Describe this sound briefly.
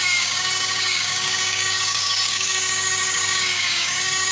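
Hand-held rotary tool with a cut-off disc running at a steady high whine, its pitch sagging briefly a few times as the disc bites into a capacitor's bakelite case.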